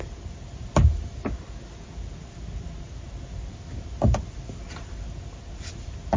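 Three soft taps of a gloved finger on a car's dashboard touchscreen, about half a second in, near the middle and near the end, with a few fainter ticks between, over a faint steady hum in a quiet cabin.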